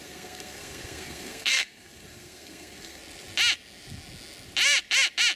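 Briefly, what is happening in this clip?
Duck call blown by mouth, quacking to lure ducks: two single quacks.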